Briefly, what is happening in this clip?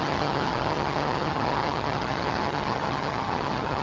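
Steady drone of city traffic.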